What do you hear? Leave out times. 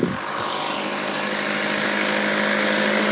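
A car driving up and drawing near.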